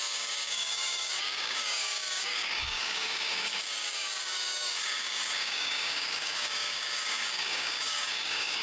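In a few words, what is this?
angle grinder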